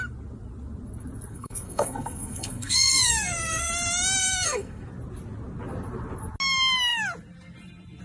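Kittens meowing in high, thin calls: the tail of one meow at the start, a long meow about two and a half seconds in that drops in pitch at its end, and a shorter falling meow near the end.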